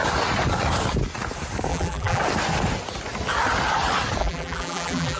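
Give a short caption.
Skis hissing and scraping over packed snow during a downhill run.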